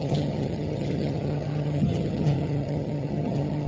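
Steady low background noise with two dull low thumps about two seconds in, half a second apart.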